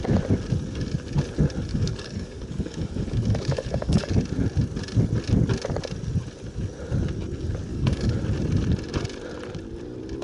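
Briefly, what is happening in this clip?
Mountain bike rolling over a rough, stony dirt trail: a dense, irregular rattle of tyres on loose rock and knocks from the frame and components.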